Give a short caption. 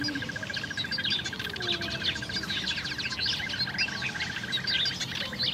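Southern masked weavers chattering and chirping, many short high calls overlapping throughout.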